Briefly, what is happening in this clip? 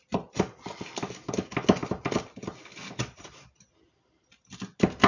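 Kitchen knife sawing through crisp pork crackling on a wooden cutting board.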